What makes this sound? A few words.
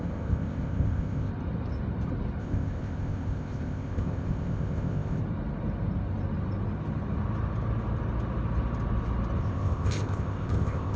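car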